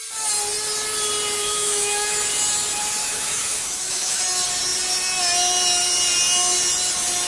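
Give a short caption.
Angle grinder running with a thin disc cutting through the wall of a plastic jerrycan: a steady motor whine over a cutting hiss, its pitch sagging a little as the disc bites.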